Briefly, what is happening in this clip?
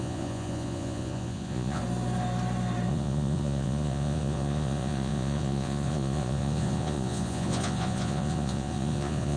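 JCB 3DX backhoe loader's diesel engine running.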